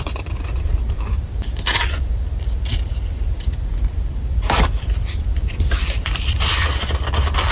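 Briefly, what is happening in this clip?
Hands handling paper stationery and a plastic ruler: paper and plastic rustling and scraping.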